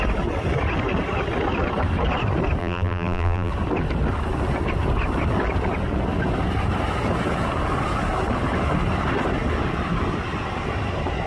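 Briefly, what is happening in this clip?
Airliner engine noise.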